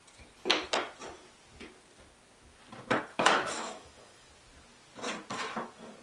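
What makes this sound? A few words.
table saw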